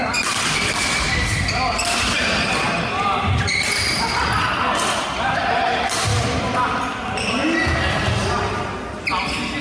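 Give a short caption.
Badminton rallies: sharp racket-on-shuttlecock hits at irregular intervals, mixed with players' footfalls on the court floor and voices chattering around the hall.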